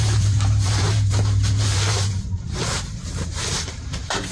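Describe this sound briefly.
Dry pulled weeds and grass rustling and crackling as they are handled and stuffed into a woven plastic bag, with scattered sharp clicks.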